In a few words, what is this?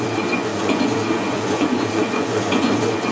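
machine tool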